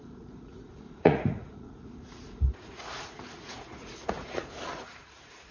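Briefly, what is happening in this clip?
Workshop handling sounds.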